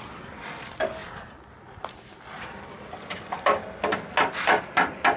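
Hammer striking the rusted steel tube frame of a 1960 Lambretta Li150 Series 2 scooter: a single blow about a second in, then a quick run of about nine blows, roughly four a second, in the second half.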